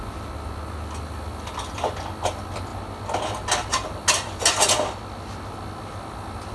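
Hand tools clinking and clattering in a quick, uneven run of light clicks, which thickens and is loudest about three and a half to four and a half seconds in, then stops.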